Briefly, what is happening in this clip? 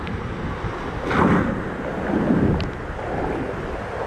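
Rushing water and wind noise as an inflatable tube slides down an open water slide.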